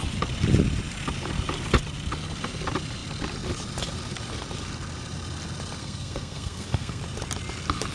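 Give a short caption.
Battery-powered Mattel Thomas & Friends toy train engine's small electric motor running steadily as it pulls a truck along plastic track, with clicks and rattles from the wheels on the track.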